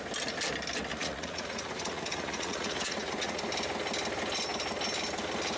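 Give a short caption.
ATV engine idling steadily, left running to warm up and circulate its oil before an oil change.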